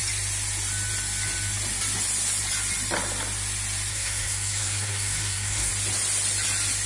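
Automatic screw-locking assembly machine running: a steady low hum under a constant hiss, with a sharp clack about every four seconds from its pneumatic grippers and indexing table.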